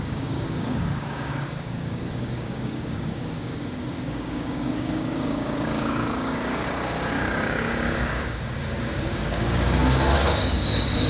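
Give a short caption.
Road traffic going by: vehicle engines rumbling, swelling and fading several times.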